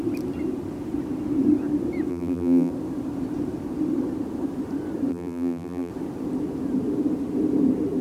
Norfolk Coast Path, Kings Lynn, UK - Harbour Recordings, Brancaster Staithe
This recording was made in Brancaster Staithe, Norfolk, UK. It is a small town nearby to Kings Lynn, the conditions were very windy, but there were wading birds and geese etc in the area. In this recording you can hear a seagull picking up and dropping a mussel from height, to try and crack open its shell. Recorded on Mixpre6/USI Pro in a rycote windshield. Apologies for the small amount of wind-noise in the recording, I had full windshield and dead cat covering on the microphones.
There is also the distance sound of ship masts rattling in the wind.